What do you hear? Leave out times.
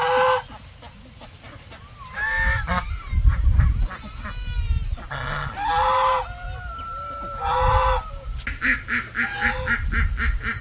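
Geese honking.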